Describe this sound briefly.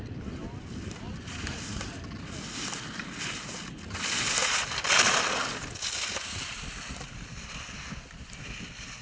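Skis running over snow with wind rushing across the skier's own camera microphone during a training run.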